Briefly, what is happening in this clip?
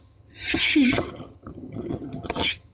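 Small spring-wound pullback toy kart whirring in several short bursts as it is pulled back and let go to run across a plastic tray, with sharp knocks against the plastic between them.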